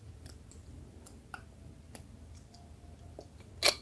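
Mostly near silence with faint, scattered clicks of plastic Lego bricks being handled and pressed together, and one louder click near the end.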